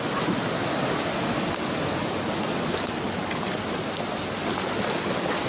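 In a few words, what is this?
rustling leaves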